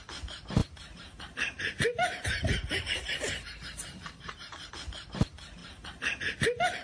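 Snickering, chuckling laughter in short choppy bursts, with a similar laughing passage coming twice, about four and a half seconds apart.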